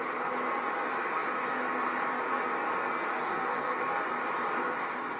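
Steady room noise: an even hiss with a faint constant hum, with no distinct sounds standing out.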